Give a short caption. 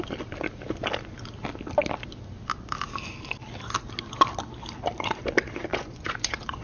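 Close-miked biting and chewing of a green-coated ice cream bar on a stick: crisp crunches as the coating breaks, with irregular crackles of chewing throughout.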